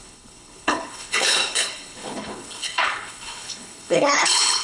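Plates and cutlery clinking as food is passed and served at a dinner table: several separate sharp clinks with a brief ring, then a longer, louder clatter near the end.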